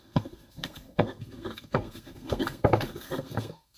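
A steak knife and fork cutting through steak in a stainless steel bowl, giving irregular small clicks and scrapes of cutlery against the metal and the meat. The clicks come closer together about two and a half seconds in, then stop shortly before the end.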